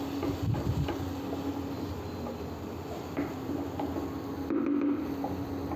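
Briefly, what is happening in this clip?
Wooden spatula stirring and scraping masala paste frying in oil in a frying pan.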